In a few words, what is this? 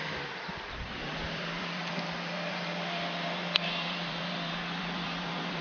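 motor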